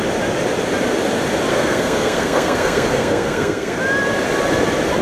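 White-water river rapids rushing and churning around an inflatable raft: a loud, steady rush of water.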